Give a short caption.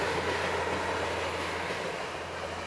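Two-car KiHa 110 series diesel railcar train passing.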